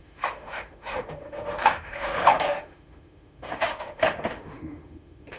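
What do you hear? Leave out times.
Handling noise of model trains and packaging: scattered clicks and knocks of small plastic train parts and a cardboard box being picked up and set down.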